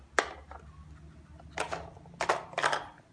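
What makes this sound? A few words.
puzzle toy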